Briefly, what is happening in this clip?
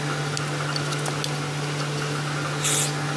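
Handheld hair dryer running steadily with a motor hum and a rush of air.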